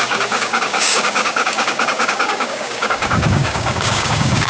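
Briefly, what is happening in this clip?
Dog panting in a fast, steady rhythm.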